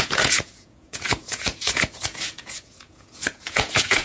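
A deck of angel-number oracle cards being shuffled by hand: runs of quick card slaps and flicks with two short pauses, getting faster and denser near the end.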